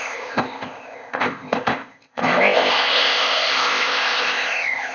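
Electric miter saw cutting a wooden board twice: the blade winds down with a falling whine, a few knocks follow, then the motor starts again with a rising whine about two and a half seconds in, cuts through, and winds down near the end.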